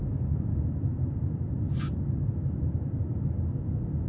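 Car cabin noise while driving: a steady low rumble of engine and tyres on the road, with a brief hiss about two seconds in.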